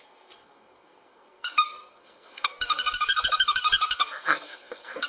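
Plush elephant squeaky toy squeaking: a single squeak a couple of seconds in, then a rapid run of short, high squeaks, several a second, that breaks off briefly and starts again near the end.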